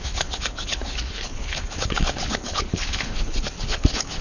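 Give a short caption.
Hatchet blade shaving thin curls off a softwood kindling stick: repeated short scraping strokes of steel across wood.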